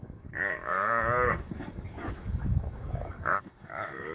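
Gemsbok bellowing in distress while being attacked by African wild dogs: three drawn-out, wavering bellows, the longest about a second in.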